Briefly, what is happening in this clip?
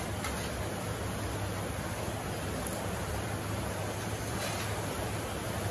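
Heavy rain falling outside, heard from indoors as a steady even hiss over a low hum.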